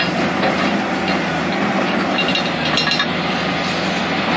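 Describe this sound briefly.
Large XCMG XE700C hydraulic excavator working rock.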